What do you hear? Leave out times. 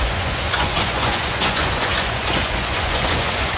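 Rain falling: a steady hiss with many scattered ticks of single drops striking.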